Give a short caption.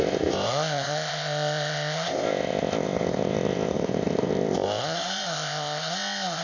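Stihl MS 500i two-stroke chainsaw with a 36-inch bar and hand-filed square chain, running at full throttle while cutting into a large tree trunk.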